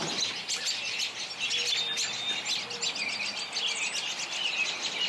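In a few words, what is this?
birds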